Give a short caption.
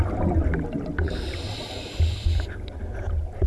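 Scuba diver breathing through a regulator underwater: a short hiss on each inhale.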